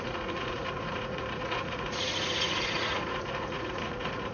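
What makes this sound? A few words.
lathe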